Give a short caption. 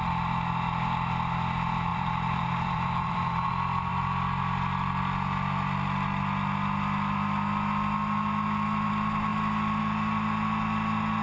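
Triumph Daytona 675's inline three-cylinder engine with an Arrow exhaust, recorded onboard at track speed. It runs high.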